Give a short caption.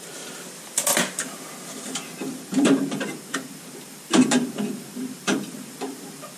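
Scattered clicks and light metal knocks of hands working on furnace gas valve parts and wiring.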